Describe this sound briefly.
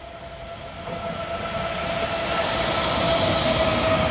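A regional passenger train pushed by an E464 electric locomotive at its rear passes slowly. Its wheels rumble and clack over the rail joints, and a whine falls slightly in pitch as the front draws level.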